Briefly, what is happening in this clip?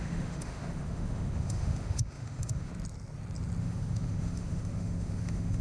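Wind buffeting the microphone with a heavy low rumble, over the steady hiss of an icy snowstorm.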